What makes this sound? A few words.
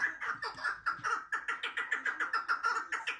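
partridge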